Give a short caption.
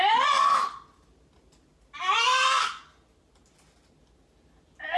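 A woman's high wailing cries, each rising and falling in pitch.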